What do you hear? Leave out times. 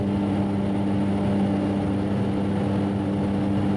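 Light propeller aircraft's engine and propeller running steadily in flight, heard from inside the cabin as an even, pitched hum.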